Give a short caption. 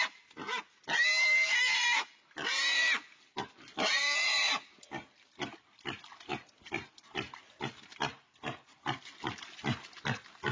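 A pig squealing in distress while being bitten and held by two dogs: long, shrill squeals again and again, bunched in clusters, with quick short grunts in between.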